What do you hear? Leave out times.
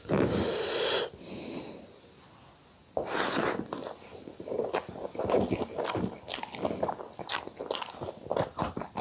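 Close-miked eating with the hands: wet chewing and lip-smacking of rice and cooked saag greens, crisp bites into a raw green chilli, and fingers squishing the rice.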